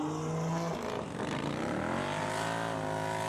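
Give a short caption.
Large twin-cylinder bagger motorcycles racing.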